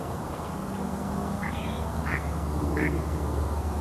equipment used: Sound Devices Recorder
Colvert sur la rivière des Mille-îles à l'heure de pointe près de l'autoroute 15